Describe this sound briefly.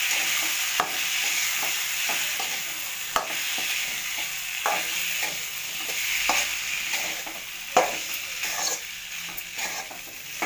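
Crumbled boiled potato frying in spiced oil in a metal pan, sizzling steadily while a metal spoon stirs it, scraping and clicking against the pan.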